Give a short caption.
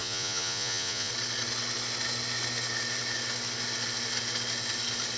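Horizontal bandsaw running in the vertical position, its blade cutting through square steel tubing fed by hand, over the steady hum of its electric motor.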